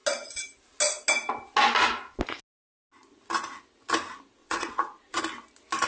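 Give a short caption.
Kitchen knife scraping chopped garlic into a glass bowl with a few clinks and a sharp tap.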